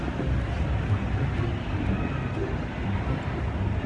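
Steady low rumbling background noise with a hiss above it, even throughout and with no distinct events.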